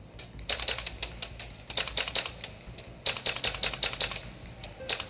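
Airsoft gunfire: four bursts of rapid full-auto shots, heard as fast, evenly spaced sharp clicks of about a dozen a second. The last burst is the shortest.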